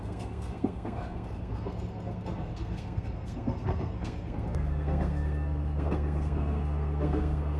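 Diesel railcar running along the line, heard from inside the passenger car: a steady low drone with faint scattered clicks, which turns louder and heavier about four and a half seconds in.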